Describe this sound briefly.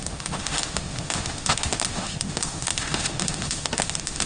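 Wood campfire crackling, with irregular sharp snaps and pops from the burning branches.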